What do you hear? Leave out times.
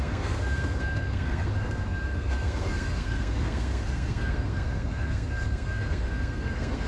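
A long double-stack intermodal container train rolling steadily past: steel wheels on rail give a loud, steady low rumble with a rhythmic clickety-clack as each well car's trucks pass, and a steady high-pitched tone rides above it.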